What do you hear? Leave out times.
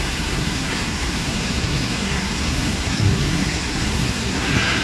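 Automatic zipper-pouch form-fill-seal packing machine running: a steady mechanical din with a low rumble.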